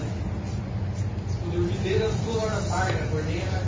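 Light rasping of a T-handle tyre-repair reamer being worked into a puncture in a car tyre, over a steady low hum and faint background voices.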